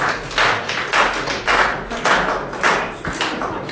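Many people clapping together in a steady rhythm of about two claps a second.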